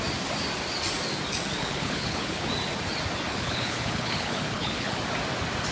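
Steady outdoor background noise with a few faint clicks.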